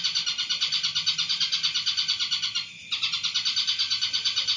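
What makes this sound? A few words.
buzzing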